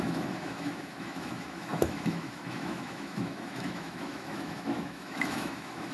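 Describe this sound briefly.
Beko WTK104121W front-loading washing machine washing, its drum turning and water and suds sloshing against the door glass in uneven swells.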